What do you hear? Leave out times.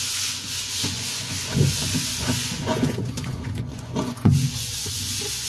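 Plastic sink-trap drain pipe being pushed and worked by hand into the wall drain outlet: steady rubbing and scraping of plastic against the seal, with a few light knocks.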